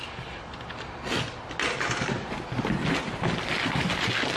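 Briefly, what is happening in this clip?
Crumpled brown kraft packing paper crackling and rustling as it is pulled out of a cardboard box, in several loud bouts, with the cardboard box and its contents being handled.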